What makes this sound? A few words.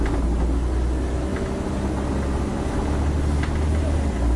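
bus engine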